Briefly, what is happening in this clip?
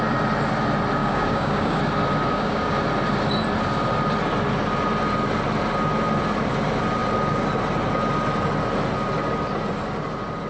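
Komatsu D155A bulldozer's diesel engine running steadily as it works, with a back-up alarm beeping at an even rate over the engine noise.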